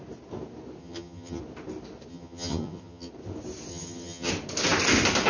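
Small scattered clicks and rustles of hands working fishing line and a hook, then a louder scraping rustle lasting about a second and a half, close to the microphone.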